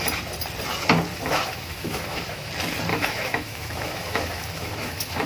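Wooden spatula stirring and scraping a thick masala paste in a nonstick kadai, in irregular faint strokes, over a faint sizzle of the paste frying in oil until the oil separates.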